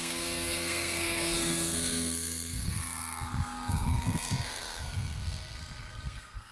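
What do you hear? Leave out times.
Radio-controlled model airplanes running.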